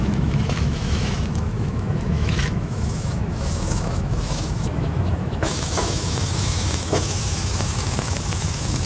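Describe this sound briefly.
A rack of ribs sizzling on a grill grate over a fire.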